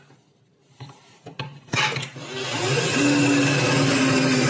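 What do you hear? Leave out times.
Light clicks and ticks of a small metal bolt, nut and washers being handled and fitted into a wooden knob.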